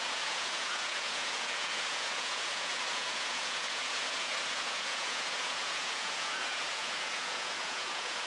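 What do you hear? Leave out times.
Steady, even rushing noise like falling water, unchanging in level.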